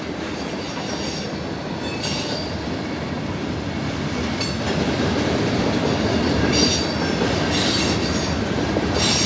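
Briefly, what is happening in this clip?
Freight cars of a passing train rolling by with a steady rumble of steel wheels on rail and high-pitched wheel squeal.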